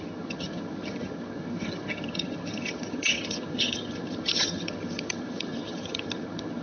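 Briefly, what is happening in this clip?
Rolls of washi tape being handled and set down on a tabletop.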